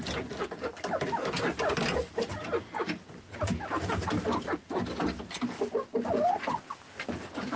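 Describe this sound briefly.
Domestic hens on their roost making soft, low clucking and murmuring calls, over scattered rustles and knocks.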